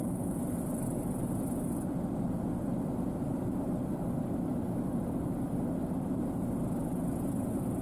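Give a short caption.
New Holland CR10.90 twin-rotor combine harvester running steadily while harvesting barley: an even low drone with a steady high hiss over it.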